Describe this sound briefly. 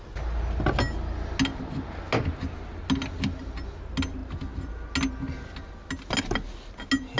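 Irregular metallic clinks and knocks of steel hydraulic hose fittings being handled and fitted by hand at a wheel loader's hydraulic valve block, a few of them sharper and louder.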